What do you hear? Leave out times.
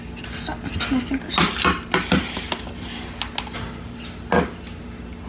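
A metal spoon scraping and knocking against a plastic bowl as excess slime is scraped off it.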